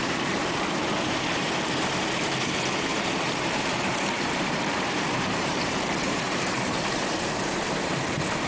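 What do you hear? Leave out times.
Steady road and engine noise of a moving car, heard from inside the cabin.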